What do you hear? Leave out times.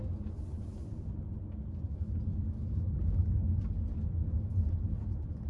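Steady low road and engine rumble inside a moving Hyundai Creta's cabin, with a few faint clicks.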